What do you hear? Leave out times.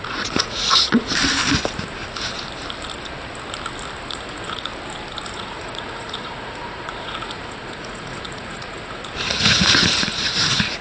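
Thin stream of water trickling from a bathroom sink tap into the basin, with a few splashes and knocks as a cat paws at and drinks from the running water.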